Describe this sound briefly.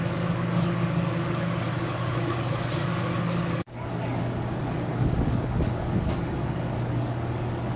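Roadside street-stall ambience: a steady low hum with traffic noise, and a few light metallic clicks of tongs turning sausages on the grill.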